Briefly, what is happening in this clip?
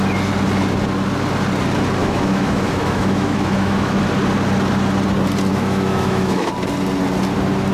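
Husqvarna YTH22V46 lawn tractor's V-twin engine running steadily under load, its mower deck cutting through tall grass and brush.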